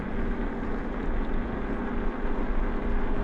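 iSinwheel GT2 off-road electric scooter running at its top speed of about 28 mph: heavy wind rumble on the microphone over a steady hum from the motor and its 11-inch off-road tyres on the road.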